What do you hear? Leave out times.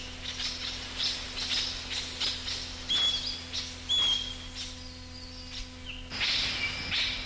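Australian king parrots calling: short, sharp screeching calls repeated again and again, mixed with a few brief clear whistled notes.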